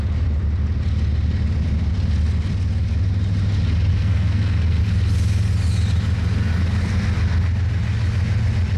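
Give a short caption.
Freight train rolling past close by.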